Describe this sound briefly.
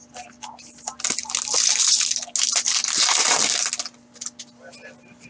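A foil hockey-card pack being torn open and crinkled.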